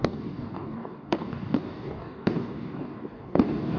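Aerial firework shells bursting: about five sharp bangs at uneven intervals, over a steady background hiss.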